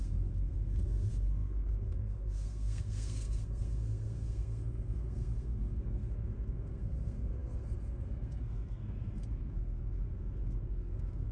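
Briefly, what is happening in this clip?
Steady low rumble of a car driving, heard from inside the cabin.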